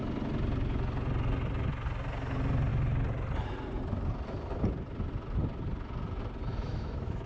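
Diesel engine of a John Deere 3200 telehandler running steadily, swelling slightly about two seconds in.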